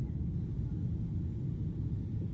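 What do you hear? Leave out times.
Cabin noise inside a Boeing 777-300ER descending toward landing: a steady low rumble of its GE90 engines and the airflow over the fuselage.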